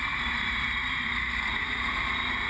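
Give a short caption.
Oval-track race car's engine heard from inside the cockpit at racing speed, loud and continuous.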